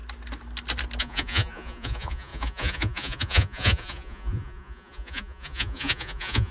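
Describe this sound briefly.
Irregular sharp clicks and rattles of hard plastic dashboard trim as fingers pry and work at a stubborn plastic retaining clip on a BMW F32 centre-dash trim panel.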